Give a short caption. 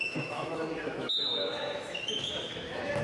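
Futsal play on a wooden sports-hall floor: sneakers squeak in short, high chirps while players shout to each other and the ball is kicked and bounces on the boards.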